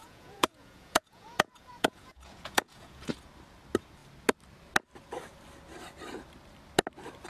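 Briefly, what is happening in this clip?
Cleaver chopping raw meat and bone on a wooden log chopping block.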